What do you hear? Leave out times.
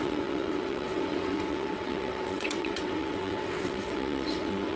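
A sharp click as a crocodile clamp is snapped onto a car battery terminal.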